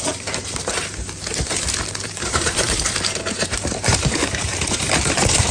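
Paper roasting bag holding seasoned chicken pieces crinkling and rustling as it is handled, a dense run of small crackles and ticks that grows louder about halfway through.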